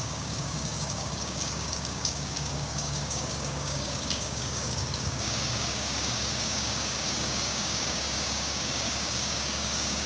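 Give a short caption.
Raindrops pattering onto floodwater: a steady hiss full of small drop ticks.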